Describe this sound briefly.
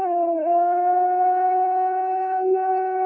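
Husky howling: a quieter, wavering howl first.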